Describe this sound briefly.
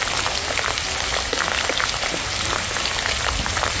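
Steady light rain falling on a road and ground: a soft hiss full of small drop ticks.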